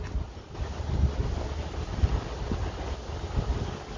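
Wind buffeting a phone's microphone while walking outdoors: an uneven low rumble that rises and falls.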